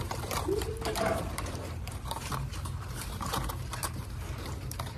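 Thin black ash splints rustling and clicking against one another as they are woven into a basket: a scatter of small sharp ticks over a steady low room hum.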